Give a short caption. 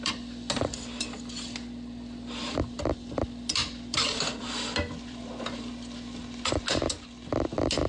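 Black plastic meat chopper clacking and scraping against a stainless steel pan as ground turkey with onion and herbs is broken up and stirred.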